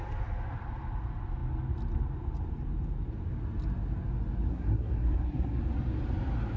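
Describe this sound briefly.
Low, steady rumble of a car driving on the road, slowly growing louder.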